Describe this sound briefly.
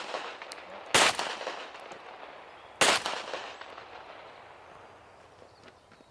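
Four pistol shots.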